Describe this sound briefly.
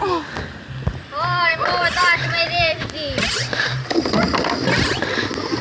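Children talking while a water-filled plastic soda-bottle rocket on its launch pad is pressurized with air through a hose, with repeated short knocks and splashy noise from the pumping.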